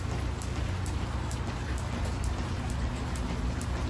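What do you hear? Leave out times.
Jump rope skipping on a concrete patio: a steady, even run of quick ticks as the rope strikes the ground and shoes land, over a low steady hum.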